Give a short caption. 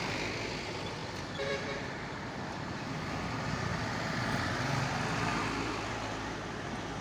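Road traffic passing close by: loaded sugarcane trucks, cars and motorbikes going past one after another, their engines and tyres swelling and fading.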